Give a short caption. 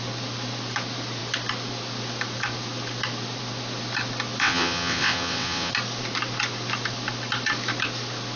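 Keys of a Glorious GMMK 2 mechanical keyboard being pressed.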